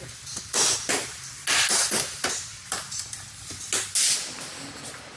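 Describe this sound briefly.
The plastic mounting clips of a Toyota Land Cruiser Prado's front grille snapping into place as the grille is pressed onto the front end.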